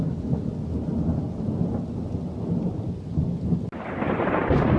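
Thunder rumbling low and long after a lightning flash. About four seconds in it cuts abruptly to louder, hissier rain and storm noise, which swells near the end.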